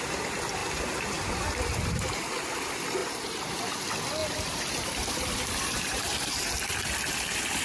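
Shallow water trickling and splashing over rock ledges at low flow, a steady hiss that grows a little louder and splashier in the second half.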